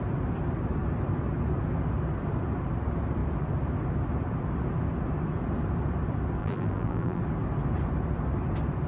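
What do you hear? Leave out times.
Airliner cabin noise from inside the cabin: the jet engines and rushing air make a loud, steady low drone, with a few faint clicks.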